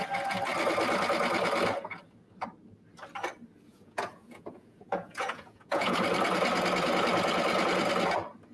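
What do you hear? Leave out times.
Brother computerized sewing machine running a zigzag stitch through sweatshirt fleece in two steady runs.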